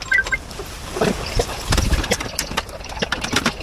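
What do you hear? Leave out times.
A hole being cut in a sheet-metal gutter: a string of irregular sharp clicks and snips, with no motor running.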